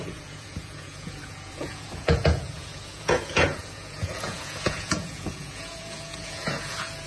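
A metal cooking spoon knocking against a pot while stirring, with sharp knocks coming mostly in pairs, over a faint sizzle of food frying.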